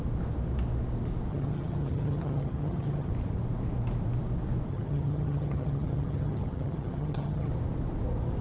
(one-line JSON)
{"title": "Lyndale, Minneapolis, MN, USA - cicada arriving flights minneapolis", "date": "2019-09-02 10:18:00", "description": "cicada arriving flights summer Minneapolis 20190902", "latitude": "44.94", "longitude": "-93.29", "altitude": "266", "timezone": "America/Chicago"}